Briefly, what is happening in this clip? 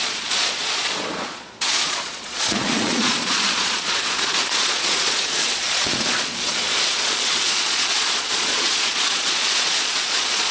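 Food sizzling and crackling in a hot pan, with a few light knocks and a couple of abrupt breaks in the sound.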